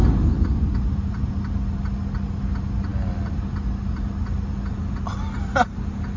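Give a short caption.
Semi tractor's diesel engine running steadily, heard from inside the cab.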